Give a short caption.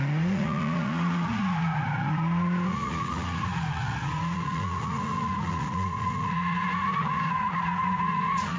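Mazda Miata 1.8-litre four-cylinder engine, fitted with a muffler, revving up and down over and over while the rear tyres squeal steadily through a burnout and sliding donuts.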